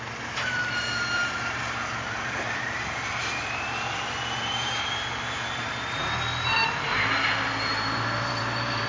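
A steady low mechanical hum with a thin high whine that climbs slowly and smoothly in pitch over several seconds, like a machine spinning up.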